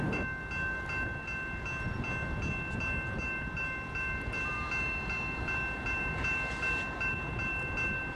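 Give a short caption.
Railroad grade-crossing warning bell ringing continuously with the gates down.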